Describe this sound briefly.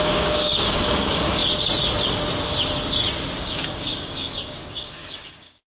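Outdoor street ambience.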